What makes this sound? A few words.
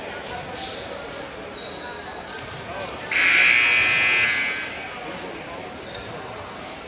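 buzzer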